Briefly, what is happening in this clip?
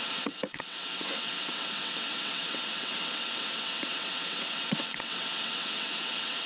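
Computer mouse clicking.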